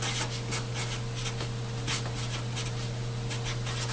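Sharpie felt-tip marker writing on paper: a run of short, irregular pen strokes as an equation is written out, over a steady low hum.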